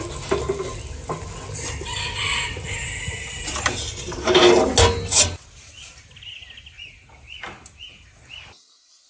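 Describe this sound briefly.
Metal knocks and clanks of a sheet-metal wood stove's oven door and a metal baking tray as the tray is pulled out of the oven.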